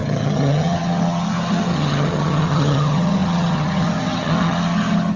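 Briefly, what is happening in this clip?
Chevy mega truck's engine revving hard while churning through mud, its pitch rising and falling repeatedly as the throttle is worked, over a steady wash of noise.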